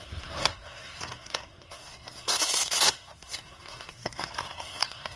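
Knife packaging handled by hand: rustling and small clicks of a cardboard box, its insert and a cloth pouch with plastic wrap. A louder rustle lasting about half a second comes about two and a half seconds in.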